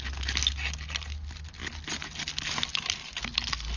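Digging rake working through soil packed with broken bottle glass: a dense run of small glass clinks and scrapes.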